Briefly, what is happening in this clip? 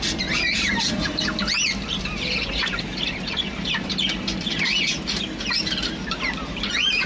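Brown laying hens clucking with many short high calls while pecking feed pellets, with quick tapping pecks among them.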